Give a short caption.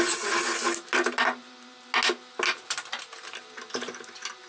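Cordless DeWalt drill boring out the rotten wooden handle stub left in the eye of a rusty axe head.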